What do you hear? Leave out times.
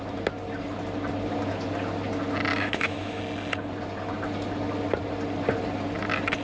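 Distillate from a copper pot still trickling through a proof parrot into a collection bottle, over a steady hum, with a few sharp clicks.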